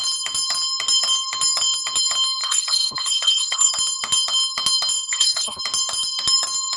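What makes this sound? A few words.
alarm bell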